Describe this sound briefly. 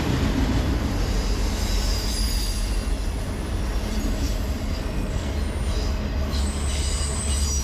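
Freight train of loaded autorack cars rolling by: a steady low rumble of steel wheels on the rails, with thin high-pitched wheel squeals coming and going.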